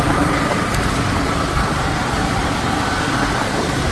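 A motor vehicle under way on a rough road: its engine running steadily, mixed with road and wind noise.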